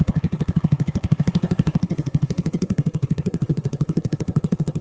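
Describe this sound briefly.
Jawa 42's single-cylinder engine idling with a steady, loud exhaust beat through short open bend pipes, its stock silencers removed.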